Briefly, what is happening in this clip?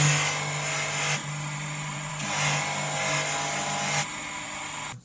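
An electric grinding machine running with a steady motor hum while the steel of a forged gouge is worked against it, the grinding hiss swelling and easing in three passes.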